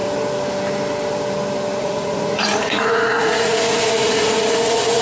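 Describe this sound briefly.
Electric pottery wheel motor running with a steady whine.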